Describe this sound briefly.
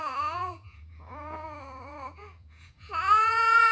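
Infant crying in four separate wails, the third softer and the last the longest, each bending up and down in pitch: a fussy baby.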